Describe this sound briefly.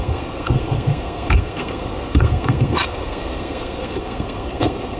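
Hand work on hydraulic cylinder parts and seals: scattered light clicks, taps and scrapes.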